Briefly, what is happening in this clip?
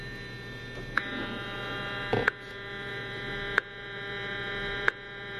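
EMFields Acoustimeter RF meter's speaker sounding out the Fitbit's pulsed wireless signal.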